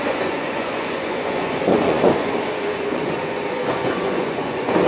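Eizan Electric Railway Deo 700 series electric railcar (car 721) running, heard from inside the car: steady running noise with a faint humming tone. Two knocks come close together about two seconds in, and another near the end.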